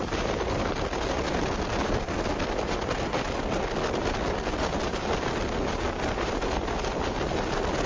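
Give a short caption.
Steady running noise of a JR 185 series electric train travelling at speed.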